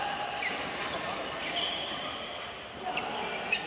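Badminton play in a large hall: sharp racket hits on shuttlecocks and short rising squeaks of shoes on the court floor, over a constant echoing din. The loudest hit comes near the end.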